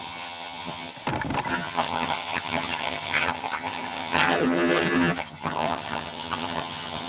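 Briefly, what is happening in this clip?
A small waterfall pouring into a pool, a steady rush that grows louder as it is approached.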